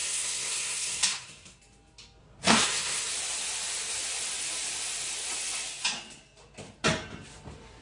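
A loud steady hiss in two long spells, each cut off sharply, followed by a single knock and a few light clicks.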